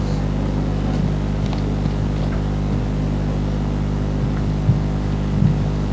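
Steady low electrical hum of the room, with a couple of faint knocks about four and a half and five and a half seconds in.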